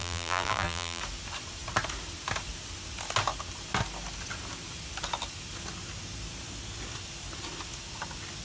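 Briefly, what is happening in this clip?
Plastic clicks and snaps from a Dell Inspiron N5010 laptop's bottom case as a plastic pry tool works along its seam, a dozen or so at irregular intervals.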